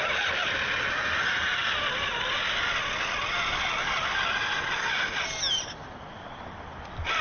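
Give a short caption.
Redcat Gen9 1/10-scale RC trail truck's electric motor and gears whining as it crawls, the pitch rising and falling with the throttle.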